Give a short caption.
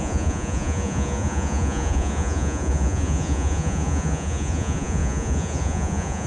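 Insects, such as crickets, trilling steadily in one continuous high tone over a low rumble.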